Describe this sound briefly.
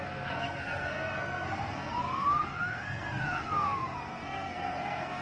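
Several fire truck sirens wailing at once, their rising and falling tones overlapping and out of step, over a steady tone and a low engine rumble.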